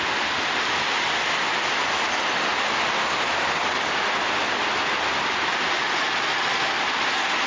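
Steady rushing noise of slow street traffic at a road junction, an even hiss with no horns or distinct engine notes standing out.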